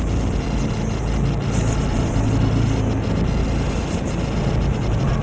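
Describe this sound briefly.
Steady low rumble of wind buffeting the microphone, with faint crackles of footsteps through brush.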